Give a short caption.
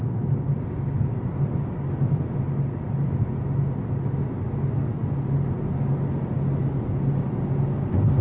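Car driving on a highway, heard from inside the cabin: steady engine and road noise with a low hum.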